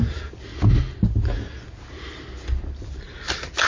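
Oracle cards being handled on a desk: a few scattered taps and snaps, the sharpest one near the end.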